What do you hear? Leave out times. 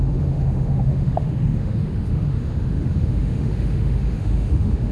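Low, steady rumble of a Supercat-class catamaran ferry's engines under way, heard on board.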